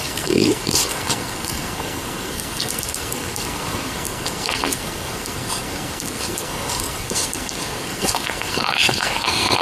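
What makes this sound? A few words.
dog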